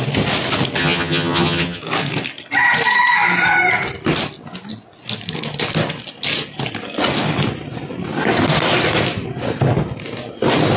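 Cardboard scraping, rubbing and knocking as a boxed air fryer is worked up and out of its cardboard shipping carton, with sharp clicks, the loudest near the end. About three seconds in, a bird's drawn-out wavering call sounds once for just over a second.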